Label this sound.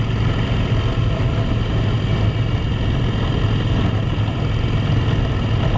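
motorcycle engine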